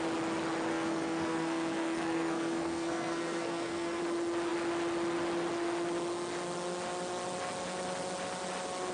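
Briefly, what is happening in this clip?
Model airplane's electric motor and propeller running at a steady pitch, heard from the onboard camera with wind rushing past.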